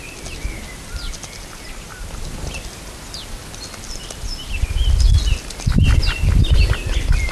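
Mallard ducks pecking at birdseed on the ground, a run of soft taps starting about four and a half seconds in. Faint songbird chirps throughout.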